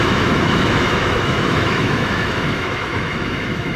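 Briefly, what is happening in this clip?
Container wagons of a freight train rolling over the rails, a steady rumble that fades as the tail of the train moves away.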